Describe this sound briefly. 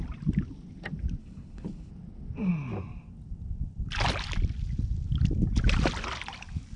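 Wind buffeting the microphone as a low rumble.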